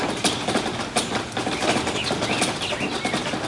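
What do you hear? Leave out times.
Steady heavy rain falling, with many close drops pattering and dripping on surfaces.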